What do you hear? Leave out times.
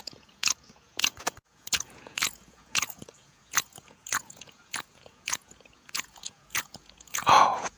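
Close-miked chewing of chicken and rice in chili sambal.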